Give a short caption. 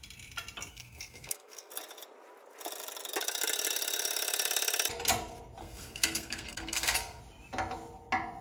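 Hand-pumped hydraulic shop press driving a greased ball bearing into the aluminium bore of a Yamaha jet pump housing through a steel socket, pressing it in until it is snug. Steady mechanical noise comes first.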